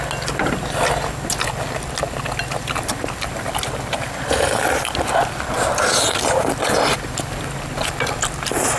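Close-miked eating sounds: irregular wet mouth clicks and smacks of several people chewing chicken curry and bread, with a few longer slurping, finger-sucking sounds in the middle.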